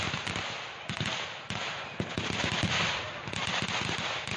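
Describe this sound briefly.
Firecrackers going off in a dense, unbroken barrage.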